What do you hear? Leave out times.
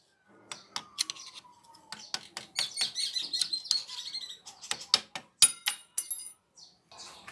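A chisel is tapped in quick runs of sharp metal strikes against the riveted bolster of an old, rusty butcher cleaver's handle, working it loose. In between there is rougher scraping.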